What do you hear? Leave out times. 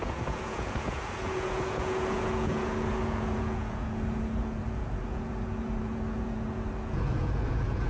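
Diesel box truck at highway speed, heard from inside the cab: a steady engine drone mixed with road and wind noise.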